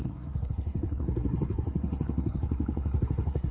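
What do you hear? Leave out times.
Kawasaki KLX125's single-cylinder four-stroke engine running through an FMF slip-on muffler.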